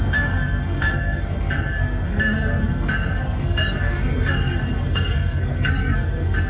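Locomotive bell ringing steadily, about one and a half strokes a second, over the low rumble of the train rolling slowly past as it pulls into the station.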